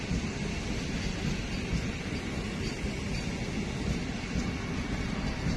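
Vande Bharat Express electric trainset passing by. Its wheels make a steady rumble on the rails.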